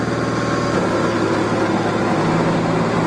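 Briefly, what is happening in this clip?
Grasshopper 718K zero-turn mower running loud and steady while mowing.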